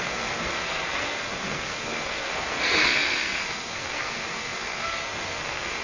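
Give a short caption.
Steady wash of sea water along the shore.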